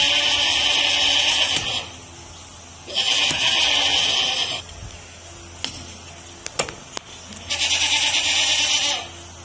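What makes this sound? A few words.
goat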